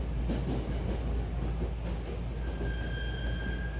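Hankyu Takarazuka Line train running, heard from inside the car: a steady low rumble, joined about two and a half seconds in by a steady high squeal that holds on.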